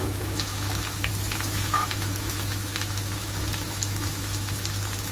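Beef entrecôte steaks frying in butter with chopped onion and garlic in a pan: a steady sizzle with scattered crackles.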